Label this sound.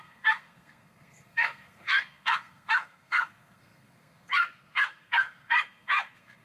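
dog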